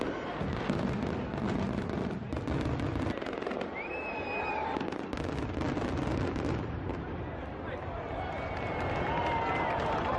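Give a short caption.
An aerial fireworks display going off overhead: a string of sharp, irregular bangs, several loud single reports, with a few short whistles among them.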